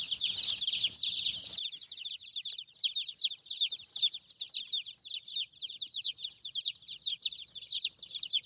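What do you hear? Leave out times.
A brood of Amberlink chicks peeping nonstop, a dense chorus of short, high, falling cheeps.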